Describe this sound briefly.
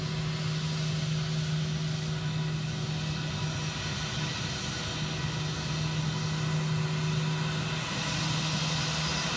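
Airbus A319 jet engines running as the airliner taxis and turns on the runway, a steady whine with a roar underneath.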